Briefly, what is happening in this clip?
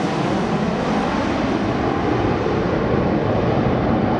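Boeing 737-800 airliner's CFM56-7B turbofans on landing approach, a steady roar that grows louder as the jet nears.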